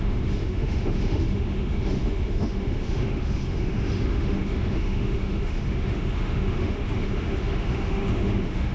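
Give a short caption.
Steady wind buffeting and road rumble on a GoPro action camera's microphone while riding along a paved road.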